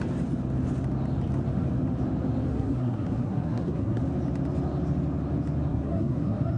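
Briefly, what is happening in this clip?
City bus engine and road noise heard from inside the passenger cabin while driving.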